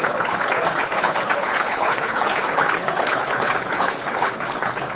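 Audience applause: many people clapping densely and steadily for a graduate, stopping abruptly near the end.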